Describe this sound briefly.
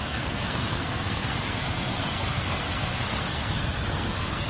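Steady rushing of water pouring over a low concrete dam spillway, an even noise without breaks.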